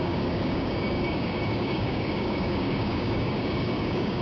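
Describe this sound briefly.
Torpedo (forced-air) heater converted to burn waste motor oil, running: a loud, steady rush of its fan and pump motor.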